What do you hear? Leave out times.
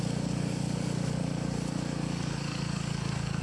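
Snowblower's small gasoline engine running steadily at working speed while it throws deep snow.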